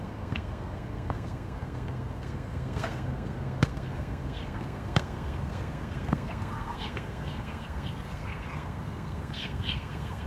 Sec., Huanhe W. Rd., Zhonghe Dist. - In Riverside Park
In Riverside Park, Bird calls, Play basketball, Traffic Sound
Rode NT4+Zoom H4n